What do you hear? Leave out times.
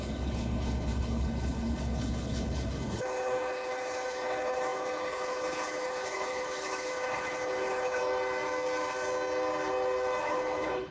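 Freight train passing.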